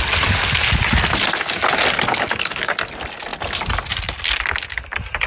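Boots scrambling up a loose talus slope, with rocks clattering, sliding and knocking together underfoot. The clatter thins out and fades near the end.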